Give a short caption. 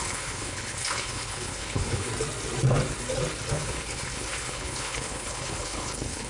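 Thick tomato masala gravy sizzling steadily in a pan as a spatula stirs it, with scattered scrapes and knocks of the spatula against the pan.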